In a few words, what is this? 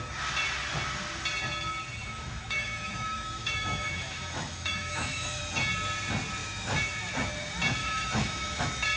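steam locomotive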